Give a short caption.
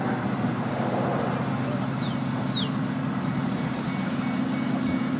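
An LIRR diesel push-pull train pulling away, its locomotive engine droning steadily.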